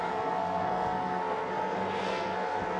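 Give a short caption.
Convoy of eight-wheeled armoured vehicles driving past, a steady, loud drone of engines and tyre hum with a constant whine.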